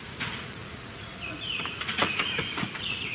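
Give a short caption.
A dog's paws and claws tapping and knocking on a Solvit pet ramp as the puppy climbs it into a vehicle crate, a dozen or so scattered sharp taps. Birds chirp repeatedly and a steady high insect drone runs underneath.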